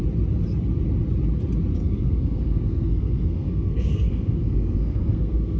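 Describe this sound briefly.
Steady low rumble inside the cabin of an Airbus A320neo on approach: the CFM LEAP-1A engines and the airflow over the fuselage, heard from a window seat behind the wing.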